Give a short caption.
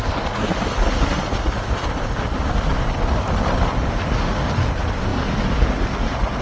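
Wind buffeting the microphone on a moving vehicle.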